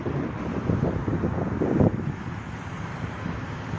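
Wind buffeting the phone's microphone with a fluctuating rumble, over the noise of road traffic, with stronger gusts near the start and about two seconds in.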